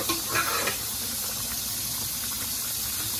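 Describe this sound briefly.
Gilbaka fish curry with okra simmering in a wide pan, a steady bubbling hiss.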